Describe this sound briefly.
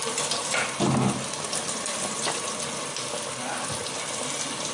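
Battered soursop pieces deep-frying in hot oil in a wok: a steady sizzle with scattered small pops.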